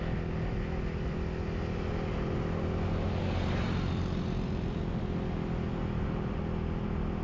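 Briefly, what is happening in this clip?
A vehicle engine running steadily with road and wind noise, heard from on board while travelling.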